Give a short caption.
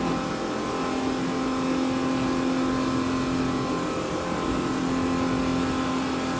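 Twin Yamaha outboard motors on a speedboat running hard at speed, a steady engine drone over the rush of water and wind.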